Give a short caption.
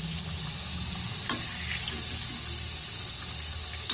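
Grated-cauliflower kofta balls deep-frying in hot oil in a kadhai on a medium flame, a steady sizzle. A slotted spoon turning them gives about six short sharp clicks against the pan.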